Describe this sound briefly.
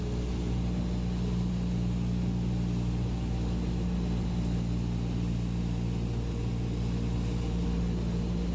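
Piston engine and propeller of a single-engine high-wing light aircraft, heard inside the cockpit as a loud, steady drone on approach to landing.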